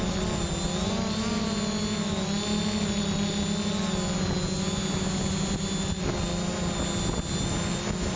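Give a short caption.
3DR Y6 hexacopter drone's six electric motors and propellers running in flight, a steady buzzing drone whose pitch wavers a little up and down. Brief rushes of noise cut across it a few times.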